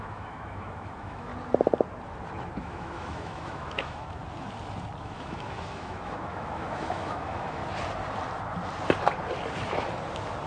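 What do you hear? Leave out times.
A just-caught fish croaking as it is handled.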